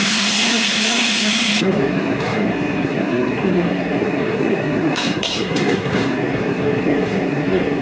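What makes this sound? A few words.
hammer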